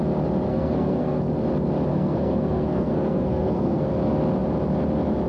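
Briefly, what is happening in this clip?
A fireboat's engine running steadily while the boat is underway: a constant drone with a few steady tones, under the rush of water and wind past the hull.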